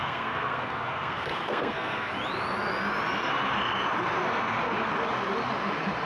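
Radio-controlled model trucks' motors whining steadily as they race around the track, with a rising whine as one speeds up. Three sharp knocks come in quick succession about one and a half seconds in.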